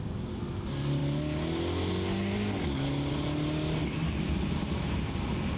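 Tuned Mini John Cooper Works' turbocharged four-cylinder, with aftermarket exhaust, downpipe and intake, under hard acceleration, heard from inside the cabin. The revs climb, drop at a gear change about two and a half seconds in, and climb again. Loud intake and turbo noise at high revs follows.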